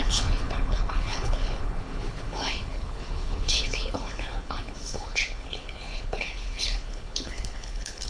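A boy whispering close to the microphone in short bursts, ASMR-style.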